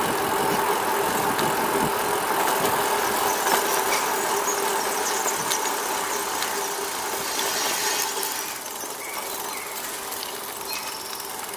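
Steady hum of a motor vehicle's engine, dropping away noticeably about eight and a half seconds in.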